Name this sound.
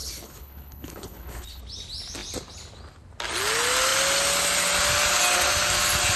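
grass trimmer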